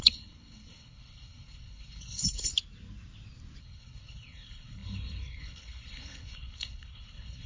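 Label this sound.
monkey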